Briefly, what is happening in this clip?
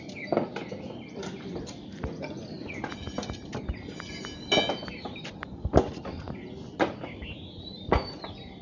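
Scattered sharp knocks and taps of building work on timber stair formwork and steel rebar.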